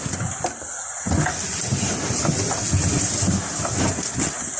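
Cloth wiping the inside of an empty kitchen cupboard shelf: irregular rubbing with light knocks and clicks, over a steady hiss.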